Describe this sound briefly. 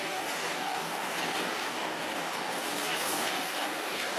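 Hydraulic excavators working a demolition site: diesel engines running with a steady hum under continuous clanking and crunching of steel tracks and attachments on concrete rubble.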